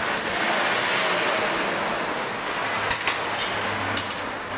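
Passing road traffic: a rushing noise that swells about a second in and then slowly fades, with a few light clicks about three seconds in.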